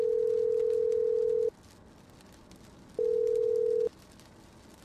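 Telephone ringback tone as an outgoing call rings out: a steady low beep lasting about a second and a half, then a second beep about three seconds in that stops after under a second.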